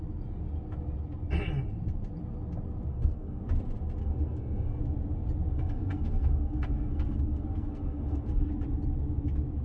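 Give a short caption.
Steady low rumble and hum of a car's engine and tyres, heard inside the cabin while driving slowly along a town street.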